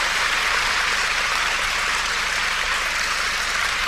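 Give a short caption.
Large audience applauding in a big hall: a steady, even patter of many hands clapping.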